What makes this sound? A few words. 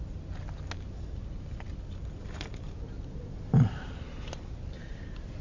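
clicks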